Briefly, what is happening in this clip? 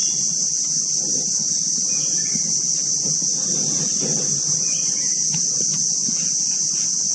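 Steady high-pitched insect chorus droning without a break, with faint bird chirps now and then.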